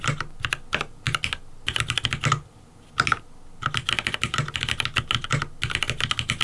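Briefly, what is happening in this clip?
Typing on a Helix Lab Aaru TKL mechanical keyboard with lubed Cherry MX Black linear switches and PBT keycaps: fast runs of keystrokes with brief pauses between them.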